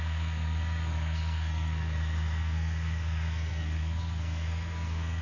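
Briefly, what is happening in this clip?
Steady low mechanical hum at a constant pitch, with a faint higher whine above it.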